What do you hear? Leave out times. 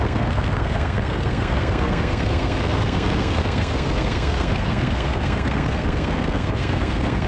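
Wind buffeting the microphone of a camera mounted on a KTM 1290 motorcycle riding at about 60 to 85 km/h, with the bike's engine running under it: a steady, heavy low rumble.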